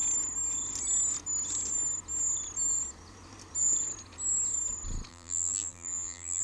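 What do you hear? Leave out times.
Eurasian treecreeper nestlings begging in the nest.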